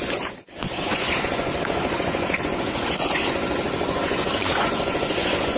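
Small waves lapping and washing on a sandy shore, a steady wash, with a few light clicks and knocks from fishing-rod handling. There is a brief gap in the sound just under half a second in.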